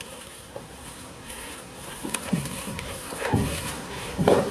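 Serrated hinge-slotting broach blade scraping and crunching into a wooden control-surface cap as it is rocked back and forth to cut a hinge slot, with a few louder short scrapes in the second half.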